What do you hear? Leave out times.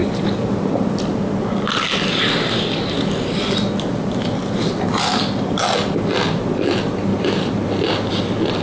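Crunching bites and chewing on crispy deep-fried salted pork knuckle. Sharp crackly crunches come at irregular intervals, with quieter chewing between them.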